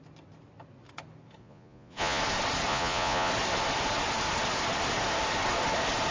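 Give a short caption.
Cordless drill running hard under load, with its bit cutting in a hole in a car's steel frame rail to open the hole up for hitch bolts.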